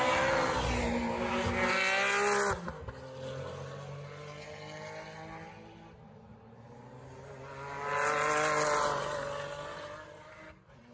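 Historic 1970s–80s touring cars racing past at full throttle. A loud engine note cuts off suddenly about two and a half seconds in, then a second car rises to a peak about eight and a half seconds in and fades away, leaving a quieter engine drone.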